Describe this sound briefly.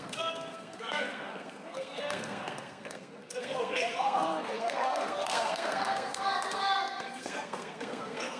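Basketball dribbled and bouncing on a hardwood gym court during live play, with voices in the background, echoing in a large hall.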